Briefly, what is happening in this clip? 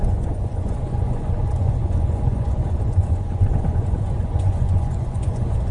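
Wind rumbling on the microphone of a camera riding on a moving bicycle, with bicycle tyres rolling on the paved trail and small scattered ticks and rattles.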